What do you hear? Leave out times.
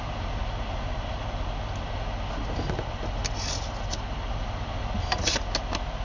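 Steady low engine rumble under an even fan hiss, heard inside a vehicle cab.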